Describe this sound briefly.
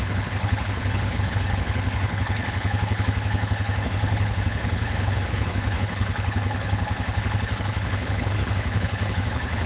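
Suzuki KingQuad ATV's single-cylinder four-stroke engine idling steadily in neutral.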